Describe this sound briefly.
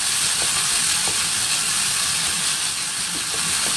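Diced onion and salted octopus frying in oil in a wok: a steady sizzle, with a spatula stirring and scraping through the food and light, irregular taps against the pan.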